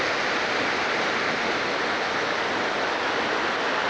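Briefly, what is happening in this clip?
Steady rush of flowing river water, unchanging throughout.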